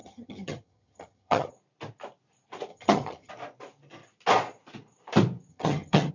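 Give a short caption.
A series of irregular knocks and thuds, about a dozen short sharp hits with brief quiet gaps between them.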